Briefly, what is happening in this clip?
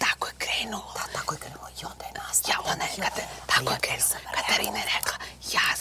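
Two women talking to each other in hushed, whispered voices.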